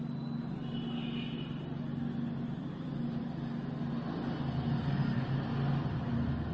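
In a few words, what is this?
hum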